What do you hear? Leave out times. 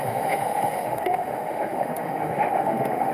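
Underwater sound picked up through a diving camera's housing: a steady rush of water with scuba regulator exhaust bubbles gurgling, swelling in louder surges a couple of times early on, and a few small clicks.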